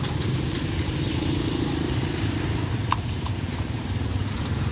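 Road traffic passing close by: a pickup truck, cars and motorcycles driving over a railway level crossing, engines running with a steady low rumble. A short high beep sounds about three seconds in.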